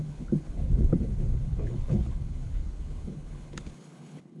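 Scattered small knocks and clicks as a fish is unhooked from a landing net on a kayak, over a low rumble.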